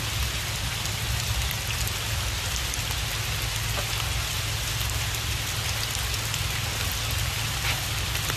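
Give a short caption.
Steady rain falling on puddled ground and a sheet of standing water, an even hiss with faint scattered drop ticks. A steady low rumble runs underneath.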